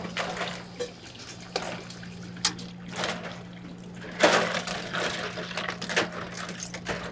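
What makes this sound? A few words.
water splashing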